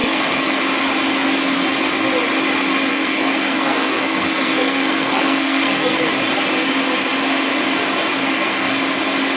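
Factory machinery running steadily in an AAC block plant shed: a constant drone with one steady low tone over an even hiss.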